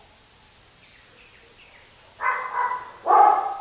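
A dog giving two short, pitched barks close together near the end, after a couple of seconds of near silence.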